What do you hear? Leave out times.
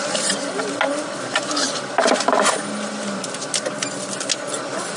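Scattered knocks and taps from wooden parts being worked.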